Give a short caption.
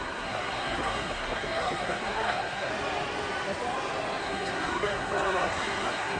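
Steady babble of many voices echoing in a large tournament hall.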